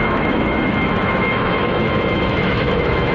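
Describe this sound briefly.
Airbus A380's four Rolls-Royce Trent 900 turbofans running loud as the airliner passes low overhead, climbing. A whine rides on the roar and slowly falls in pitch as it goes over, and the sound turns to a low rumble as it flies away.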